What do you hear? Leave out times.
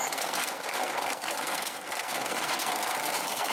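Wire shopping cart rolling over asphalt, its wheels and basket rattling steadily with many small clicks.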